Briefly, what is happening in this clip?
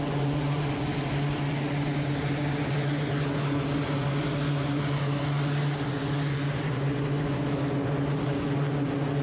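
Turboprop engines of an E-2C Hawkeye running.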